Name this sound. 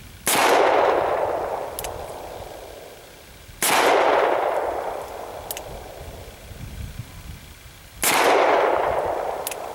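revolver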